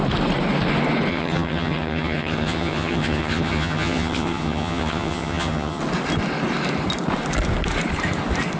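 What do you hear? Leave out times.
Footsteps of a person walking along a dirt forest trail: irregular soft thumps over a steady background hiss.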